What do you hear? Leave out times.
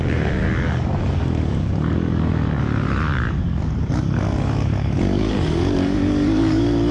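Pit bike's small single-cylinder four-stroke engine at race pace, its pitch sweeping up and dropping back again and again with the throttle and gear changes.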